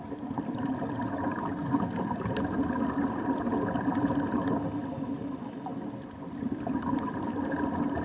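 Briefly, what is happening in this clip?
Muffled underwater sound through a camera's waterproof housing.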